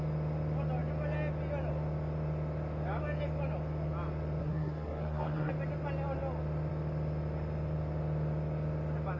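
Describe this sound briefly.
Wooden boat's engine running at a steady pace, a low, unchanging drone, with faint voices over it.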